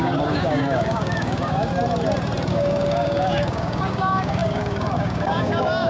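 Crowd of spectators talking and calling out at once, many voices overlapping, one voice holding a long call about halfway through, over a steady low rumble.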